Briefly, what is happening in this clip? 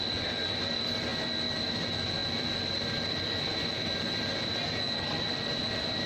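Steady machinery noise of a running pet-chew extrusion production line, with a constant high whine over a broad mechanical hum.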